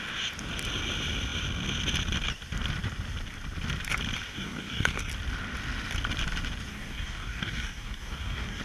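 Wind buffeting the microphone over the steady rush of water along the hull of a sailing catamaran under way, with a few sharp ticks.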